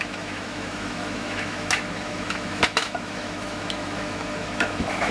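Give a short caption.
Scattered light clicks, knocks and metallic clinks as a Hatsan Gladius air rifle and small tools are handled on a workbench, with a steady low hum behind.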